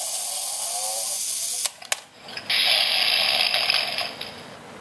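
Battery-powered Disney Pixar Cars Tip and Toot toy tractors whirring as their tipping mechanisms run. There are two steady bursts, each lasting a second or two, with a couple of clicks between them, as the tractors tip up onto their backs.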